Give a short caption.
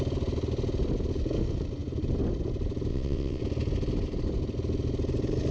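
Quad and dirt bike engines running steadily at idle.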